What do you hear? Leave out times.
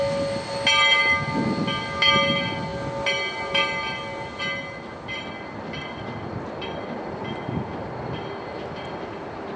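Narrow-gauge steam locomotive No. 40 gives a short whistle toot.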